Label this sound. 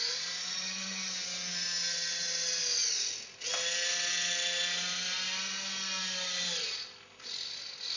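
gear motor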